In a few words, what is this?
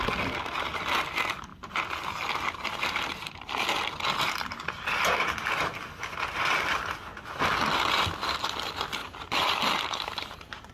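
paper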